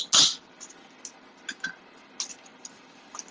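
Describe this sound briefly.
Hands taping a sublimation paper transfer down around a skinny tumbler with heat tape: scattered light clicks and taps.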